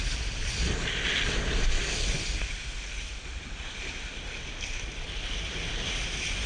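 Wind buffeting the microphone of a camera on a kitesurfer, with water rushing and hissing as the kiteboard skims over choppy water; a louder splash about one and a half seconds in.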